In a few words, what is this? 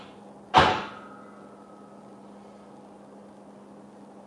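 pull-up bar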